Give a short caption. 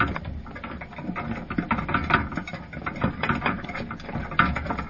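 Dense crackling and clicking heard underwater through a GoPro's waterproof housing inside a wire crab pot as crabs crawl over the trap. It comes in two long stretches, with a calmer stretch of steady low hum between them.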